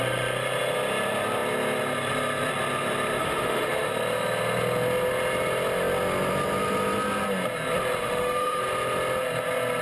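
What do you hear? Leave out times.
Triumph Tiger 800's three-cylinder engine running under way, its pitch rising and falling several times with the throttle, over steady wind and tyre noise.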